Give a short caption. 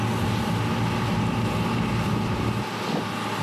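New Holland Clayson combine harvester running steadily under load while harvesting barley: engine drone with the whine of the threshing and straw-handling gear.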